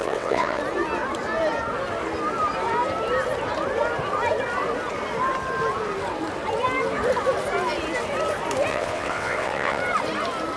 Wedding, Berlin, Germany - Paddling Pool on a hot summer Sunday
Lots of kids and families on a beautiful hot summer Sunday afternoon.
August 2015